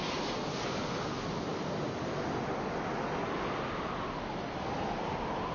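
Loud rushing floodwater: a steady wash of surging water rising and falling in slow swells.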